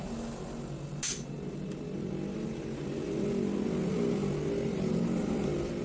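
A single sharp click about a second in, the snap of a plastic clip as the Acer Z1402 laptop's screen bezel is pried loose with a card. Under it runs a steady low engine-like rumble.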